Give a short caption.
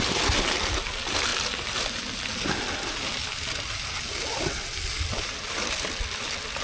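Foil-wrapped trout sizzling on the grate of a small portable propane grill, a steady crackling hiss, with the foil crinkling now and then as the packets are handled.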